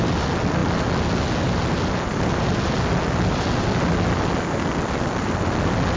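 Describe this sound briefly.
Electric motor and propeller of a World Models Thermal Rider EP radio-controlled plane running in flight, heard from a camera on the plane, under heavy wind rush on the microphone.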